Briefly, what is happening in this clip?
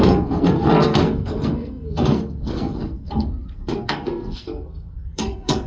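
A cardboard box and its packaging being opened and handled: rustling with scattered clicks and a few sharp knocks.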